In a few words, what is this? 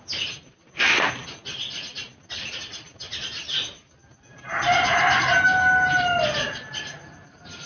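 rooster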